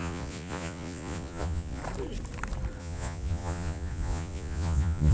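Footsteps on dry ground and grass as someone walks, with faint voices in the background. A man's voice close by starts near the end.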